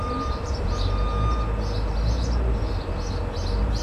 Dorchester South train station, Dorchester, Dorset, UK - Train station platform.
Sitting under the metal shelter on Platform 1 at 7am. Baby sparrows making a noise, two women chatting about 20 feet to the right. Builders are working on the Brewery Square development behind; you can hear the machinery, banging, reversing beeps. A train from London Waterloo to Weymouth pulls up at platform 2, then leaves.
7 June 2016